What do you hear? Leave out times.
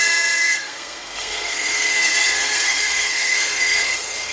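Track saw running along a Festool guide rail, ripping lengthwise down a board.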